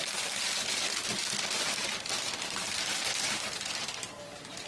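Tissue paper rustling and crinkling in quick bursts as it is pulled out of a gift box, dying away about four seconds in.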